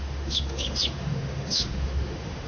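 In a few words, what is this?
bird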